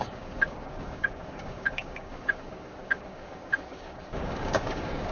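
Indicator flasher ticking in a truck cab, a sharp click about three times every two seconds over faint engine and road noise. About four and a half seconds in, the ticking stops and louder steady engine and road noise takes over.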